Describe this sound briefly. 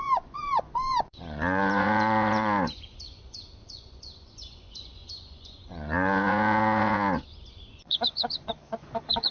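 A series of farm animal and bird calls: quick repeated calls and fast chirping.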